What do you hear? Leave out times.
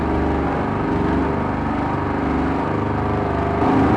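Engine of a homemade frame all-terrain vehicle running steadily as it drives through swampy ground, heard from inside its fabric-covered cab.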